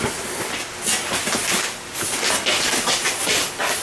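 Footsteps on a concrete floor and a thin sheet-metal panel being picked up and handled: a run of irregular knocks and metallic rattles.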